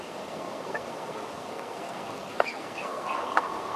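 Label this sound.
waterfowl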